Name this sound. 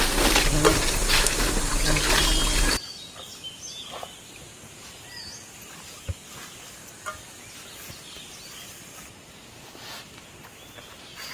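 outdoor ambience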